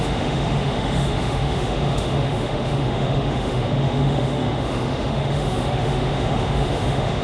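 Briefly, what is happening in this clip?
Vertical wind tunnel for indoor skydiving running at flying speed: a steady rush of air and fan noise over a constant low hum.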